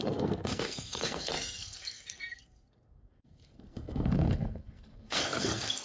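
Bottles filled with coloured sand and paint sliding down a wooden board and smashing on tile paving: a long crackling shatter with scattering pieces, a pause, a low rumbling slide, then a second sudden crash about five seconds in.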